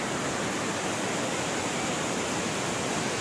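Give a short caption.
Fast mountain river, the Parvati, rushing over boulders in a steady, unbroken roar of white water.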